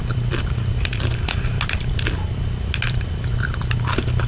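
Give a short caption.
Close-up chewing and biting of crispy fried chicken: irregular crunches and mouth sounds.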